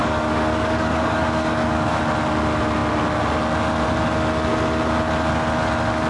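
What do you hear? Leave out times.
Powered paraglider (paramotor) engine and propeller running steadily in flight, a droning note with several overtones.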